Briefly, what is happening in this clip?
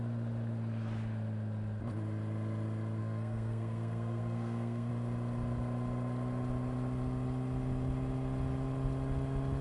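Honda CB400 Super Four's inline-four engine running as the bike is ridden.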